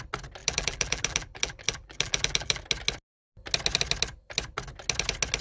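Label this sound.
typewriter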